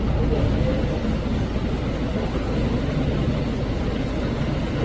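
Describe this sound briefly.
Steady low rumble of background noise with indistinct murmuring voices mixed in, and no distinct sudden sounds.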